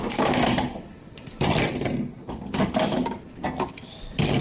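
Fidget spinners clicking and clattering as they are handled, in several short bursts with pauses between.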